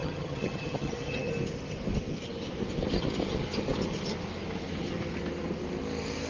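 Sumitomo 490 LCH crawler excavator's diesel engine running close by, a steady drone with a few sharp knocks about halfway through. Near the end the engine note grows clearer and a higher tone glides downward.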